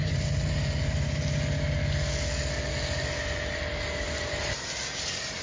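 Shakti S5 1900-watt electric pressure washer running, its motor humming steadily under the hiss of a foam cannon spraying. The hum fades about four and a half seconds in, leaving mostly the spray hiss.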